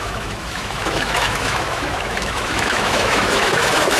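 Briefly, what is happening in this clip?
Water lapping and splashing at the shoreline, swelling louder a few times with small splashy clicks, over a steady low rumble.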